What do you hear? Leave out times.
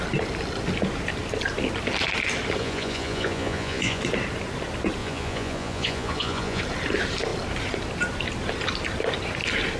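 Close-miked chewing and mouth sounds of people eating pasta and garlic bread, with scattered small clicks of a fork against a plate.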